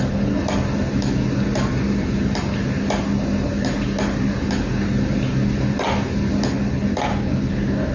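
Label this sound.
computer mouse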